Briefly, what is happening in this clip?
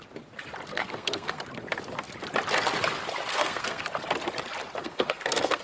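Sea water sloshing and slapping against a sailing kayak's hull, with wind on the microphone and scattered small knocks and clicks.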